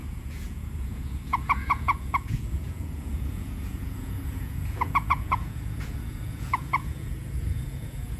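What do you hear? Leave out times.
Frog calling at night.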